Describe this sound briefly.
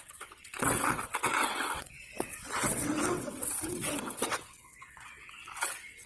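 Stunt scooter clattering on asphalt as it is ridden and turned, with scattered sharp clacks from the deck and wheels.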